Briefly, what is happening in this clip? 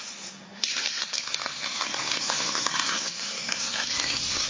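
Aerosol spray-paint can hissing in a long spray, sputtering and crackling, after a sharp click.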